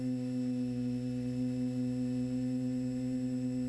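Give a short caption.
Drone's electric motors and propellers whining steadily as heard from the onboard camera.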